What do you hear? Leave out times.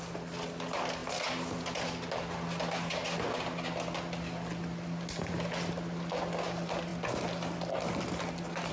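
Irregular clicks, knocks and rattles from pit bulls moving about in wire kennel crates on a wooden floor, over a steady low hum.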